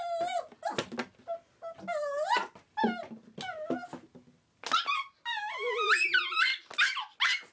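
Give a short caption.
Small dog whining and yipping in a run of wavering, high-pitched cries, upset by a plastic water bottle it is afraid of.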